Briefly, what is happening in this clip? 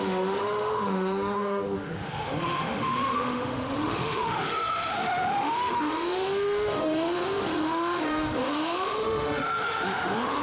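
Drift cars sliding under full throttle, engines revving up and down again and again over a continuous screech of spinning, sliding tyres.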